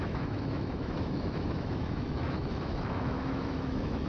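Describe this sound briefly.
2008 KTM 530 EXC's single-cylinder four-stroke engine running steadily as the dirt bike rides along a dirt road, mixed with wind noise on the microphone.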